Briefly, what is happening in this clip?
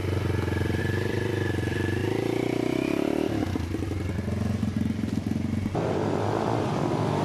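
Pit bike's single-cylinder four-stroke engine revving as the rider pulls away.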